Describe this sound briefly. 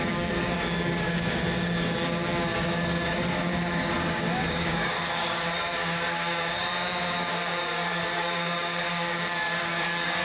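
Hobby King Quanum Spider 700 electric quadcopter hovering, its brushless motors and propellers giving a steady many-toned whine.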